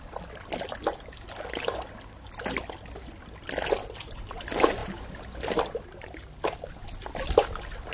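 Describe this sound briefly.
Small waves lapping and splashing against shoreline rocks.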